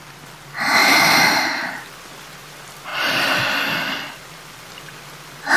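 A woman breathing slowly and deeply close to a binaural dummy-head microphone: two long breaths about two seconds apart, and a third starting near the end.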